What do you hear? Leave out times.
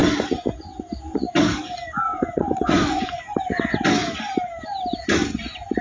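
Domestic hens clucking and chicks peeping while they forage.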